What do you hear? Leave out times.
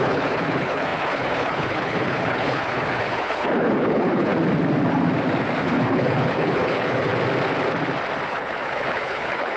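Heavy monsoon rain pouring steadily.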